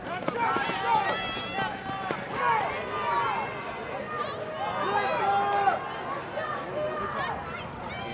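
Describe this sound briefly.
Several voices shouting encouragement from the sidelines at runners during a 300-meter hurdles race, overlapping one another so that no words stand out.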